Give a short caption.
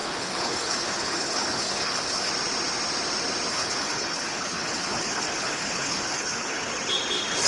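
Heavy-haul MAN diesel tractor unit and its long multi-axle modular trailer rolling slowly past, a steady engine and tyre noise.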